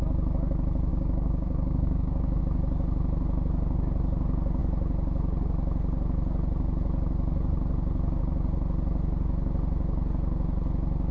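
Exhaust note of a BMW F30 328i with an M Performance exhaust, its turbocharged four-cylinder holding a steady cruise, heard right at the twin tailpipes with road noise underneath.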